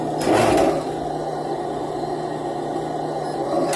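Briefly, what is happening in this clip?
An RC truck's engine sound box plays a simulated engine idle through a small speaker.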